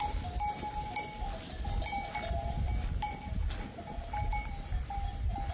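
Several sheep bells clinking irregularly and overlapping as a flock of ewes moves and grazes, with a low rumble underneath.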